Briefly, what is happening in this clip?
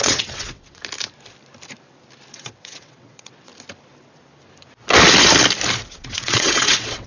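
Clear slime pressed through a wire cooling rack and pulled against the wires, with three loud bursts of crackling and squelching between quieter crackles.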